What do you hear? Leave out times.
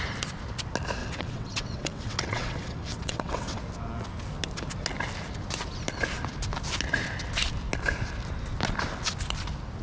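Pickleball rally drill.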